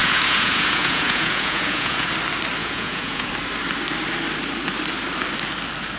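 N gauge model train of Keikyu 2100 series and new 1000 series cars running on curved TOMIX cant track: a steady hiss of wheels and motor that fades as the train moves away, with scattered light clicks from the wheels on the track.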